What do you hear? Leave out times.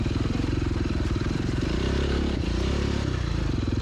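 2009 KTM 530 EXC dirt bike's single-cylinder four-stroke engine running hard while being ridden, its revs rising and falling over and over as the throttle is worked.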